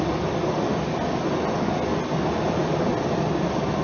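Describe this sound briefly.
High-velocity compressed-air jet rushing through a homemade propane swirl burner, a turbocharged blow-torch type micro jet, lit by a handheld propane torch. The rush is loud and steady.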